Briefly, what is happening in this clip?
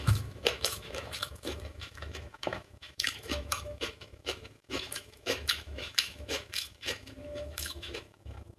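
A person chewing and crunching chicken biryani and raw cucumber slices eaten by hand: a steady run of mouth clicks and smacks.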